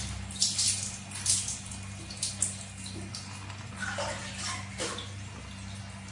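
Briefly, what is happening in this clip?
Water splashing and dripping as a wet baby monkey is rinsed from a plastic scoop, in scattered short splashes, over a steady low hum.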